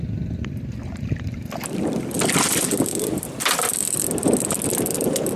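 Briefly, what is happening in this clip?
Water splashing and shrub branches rustling as a hooked small giant snakehead (toman) thrashes among flooded bushes and is hauled in.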